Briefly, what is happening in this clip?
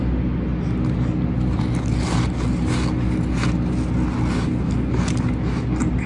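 Biting into and chewing a mouthful of shaved ice: an irregular run of crisp crunches.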